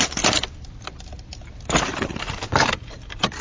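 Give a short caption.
Footsteps walking over loose rocks: each step is a crunching clatter of stones shifting underfoot.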